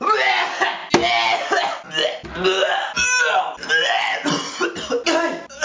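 A young man gagging, coughing and hacking in a string of loud, drawn-out throat noises, an exaggerated fit of disgust at the foul breath of the person he has just kissed.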